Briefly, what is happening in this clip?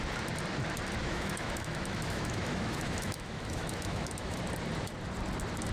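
Steady wash of surf mixed with wind noise on the microphone, with fine crackling throughout.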